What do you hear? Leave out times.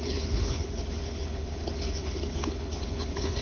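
A child chewing a mouthful of Choco Heim wafer cookie close to the microphone, with faint soft crunches and a few sharper clicks.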